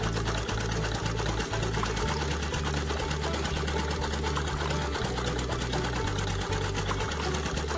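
A small motor-driven machine running steadily with a rapid, even mechanical clatter.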